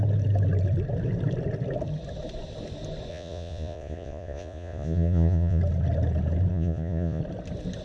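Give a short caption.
Scuba diver breathing through a regulator underwater.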